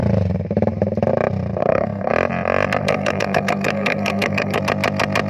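Motorcycle engine starting through an open exhaust pipe fitted with a screen-type silencer insert. It is blipped about three times in the first two seconds, then settles into a steady, fast idle of evenly spaced exhaust pops.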